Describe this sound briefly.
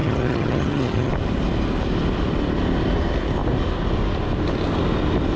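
Steady wind noise on the microphone over a motorbike's engine and road noise, riding at speed.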